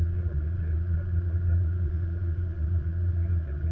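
Flight-deck noise of an Airbus A330-200 rolling out after landing: a steady low rumble from the wheels and engines, with a constant hum over it.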